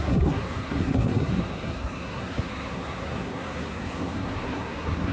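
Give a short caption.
Barge-mounted hydraulic excavator running steadily while it works a clamshell dredging bucket.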